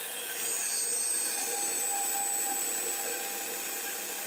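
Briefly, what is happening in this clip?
A homemade boring rig runs steadily, its cutter boring out a Honda Dio scooter cylinder. Under the machine's whir, thin high whistling tones come from metal being cut.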